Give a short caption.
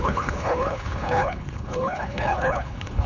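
Several Canada geese honking in a rapid, overlapping series as they take off from the water.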